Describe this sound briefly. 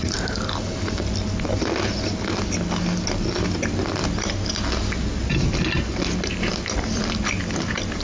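Close-miked chewing and biting of fried pelmeni (pan-fried dumplings), a steady run of small wet mouth clicks with a few sharper bites.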